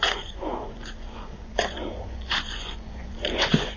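Footsteps crunching through dry fallen leaves and twigs on a slope, about five steps at an uneven walking pace.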